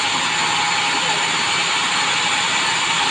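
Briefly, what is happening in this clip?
Sawmill saw running and ripping bengkirai hardwood planks: a steady mechanical din with high ringing tones.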